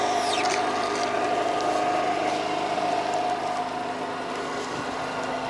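Boat engine running steadily as a constant hum. About half a second in there is a short, falling swish as a fishing rod is cast.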